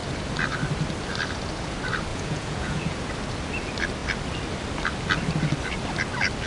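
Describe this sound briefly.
Mallard ducks feeding on grass right beside the microphone: quacking and a scatter of short clicks as their bills work the grass.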